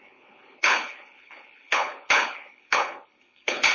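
A slow clap: single sharp hand claps about a second apart, coming faster and closer together near the end.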